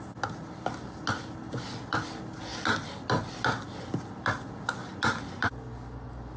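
Spatula knocking and scraping against the side of a bowl while stirring a dry flour coating, about a dozen sharp taps roughly two a second. The taps stop about five and a half seconds in.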